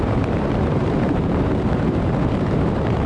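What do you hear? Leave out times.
Motorcycle cruising at steady highway speed, heard as a constant rush of wind buffeting the camera microphone with road and engine noise underneath.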